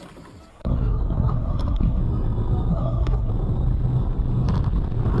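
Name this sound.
car crash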